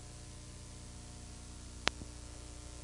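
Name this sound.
airplane engine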